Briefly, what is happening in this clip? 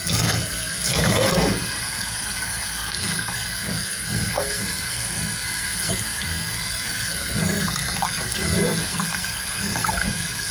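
Small wet splashes and handling sounds as a puppy is lathered in a stainless steel sink.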